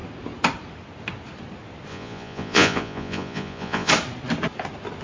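Plastic snap clips of a laptop's bottom cover popping loose as a plastic pry tool works along the seam between the casing halves: a few separate sharp clicks, the two loudest about two and a half and three and a half seconds in, with fainter ticks between.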